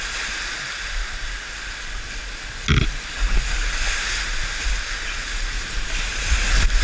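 Whitewater rushing and churning around a kayak running a steep Class III rapid, getting louder toward the end. One sharp hit stands out about three seconds in.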